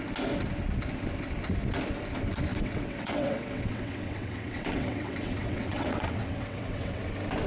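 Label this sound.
nut cutting machine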